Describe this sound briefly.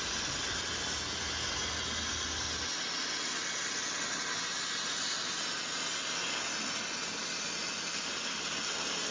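CNC fiber laser cutting steel plate.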